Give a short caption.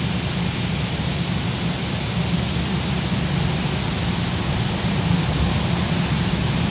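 A steady, high-pitched insect chorus chirring without a break.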